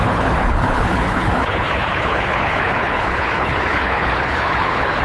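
Steady outdoor rumble and hiss of an industrial area's ambience. About one and a half seconds in, the high hiss drops away and a lower, steadier rumble carries on.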